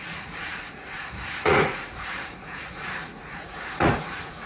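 Sabco Rinse n Wring flat mop's wet pad being wiped faintly across a painted wall, with two sharp knocks, one about one and a half seconds in and one near the end, as the mop head bumps against the wall.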